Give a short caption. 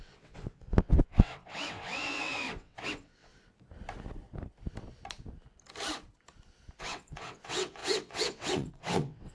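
Hand sanding of a wooden cabinet frame with a sanding block.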